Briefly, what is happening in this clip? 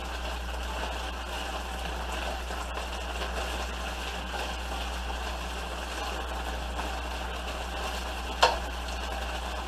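Chunks of chuck roast sizzling steadily as they sear in a skillet, over a low steady hum.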